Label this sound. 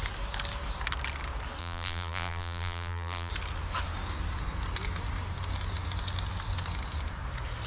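spray can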